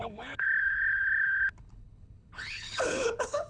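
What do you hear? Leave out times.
A voice with a wavering, warped pitch.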